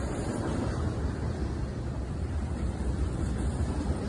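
Double-stack container well cars of a CSX intermodal freight train rolling past: a loud, steady rumble of steel wheels on rail.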